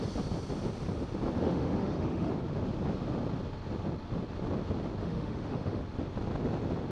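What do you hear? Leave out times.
Wind rushing over the microphone of a camera on a moving motorcycle, a steady loud roar of air with road and engine noise underneath.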